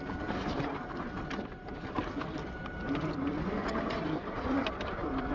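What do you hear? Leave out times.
Traxxas TRX4 RC crawler's electric motor and geartrain whining, the pitch rising and falling with the throttle as it crawls over rocks, with stones clicking and knocking under the tyres.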